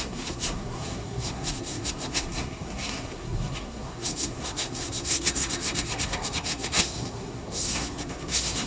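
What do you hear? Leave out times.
Felt-tip pen rubbing back and forth on paper as a small area is coloured in, a faint scratchy rasp coming in runs of quick strokes with short pauses between.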